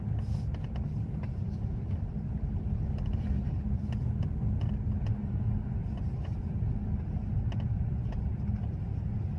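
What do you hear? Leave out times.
Steady low rumble of a Mercedes-Benz S-Class driven slowly, heard inside the cabin, with a few faint clicks.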